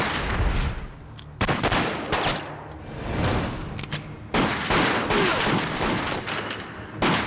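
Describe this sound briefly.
Pistol gunfire in a film gunfight: many sharp shots in quick, irregular volleys, with two short lulls between them.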